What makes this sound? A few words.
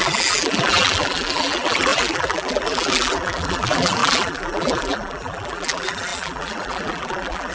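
river water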